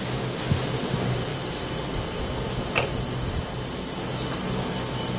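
Steady whir of a fan with a low hum underneath, and one short click about three seconds in.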